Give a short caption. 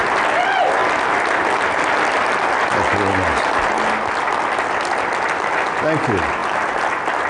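A large audience applauding at length.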